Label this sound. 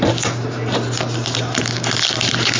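pack wrapper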